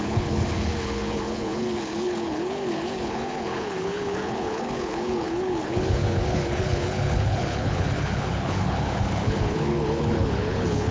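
Demolition derby truck engines running hard at high revs, their pitch wavering up and down as the trucks spin their wheels and push in the dirt. A deeper rumble comes in about six seconds in.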